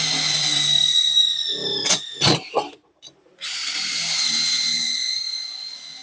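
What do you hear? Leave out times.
DeWalt DCF850 cordless brushless impact driver driving a twist drill bit into a metal bar in three runs.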